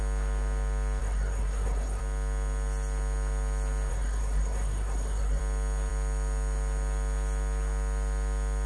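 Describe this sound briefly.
Steady electrical mains hum, an unchanging low buzz with a stack of higher overtones and nothing else over it.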